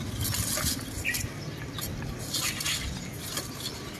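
Banana leaves and stalk rustling and crackling as a macaque clambers over the plant, in a few short bursts about half a second in and again near three seconds, over a low background rumble.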